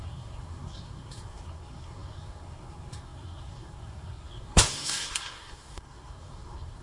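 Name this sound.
rifle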